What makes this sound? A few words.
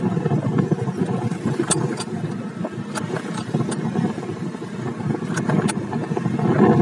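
motorcycle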